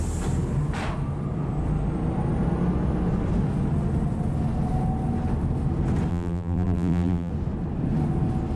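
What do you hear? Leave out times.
Bus engine running, heard from inside the passenger cabin as the bus drives along.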